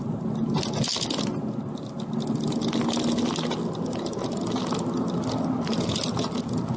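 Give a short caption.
Inside the cabin of a Vauxhall Astra VXR, its 2.0-litre turbocharged four-cylinder pulling through a Cobra 2.5-inch de-cat front pipe and non-resonated cat-back exhaust, the engine note swelling and easing with the throttle over road noise. A few short hissing bursts come and go.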